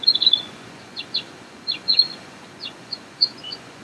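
Birds chirping faintly: a scatter of short, high chirps and quick twitters, irregularly spaced.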